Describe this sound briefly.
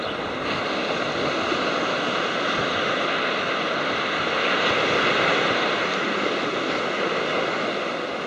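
Wind rushing over the microphone, with a faint steady drone from a distant Class 47 diesel locomotive hauling its train of coaches.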